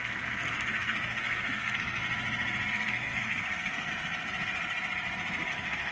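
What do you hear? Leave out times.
Model railway train with a long string of wagons running on the layout's track: a steady rolling whirr of many small metal wheels on rails with the locomotive's motor, holding an even level with no stops or jolts.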